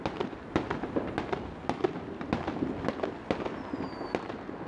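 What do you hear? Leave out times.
Aerial fireworks shells bursting in rapid succession.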